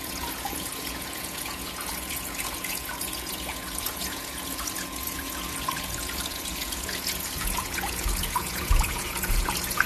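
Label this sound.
aquarium water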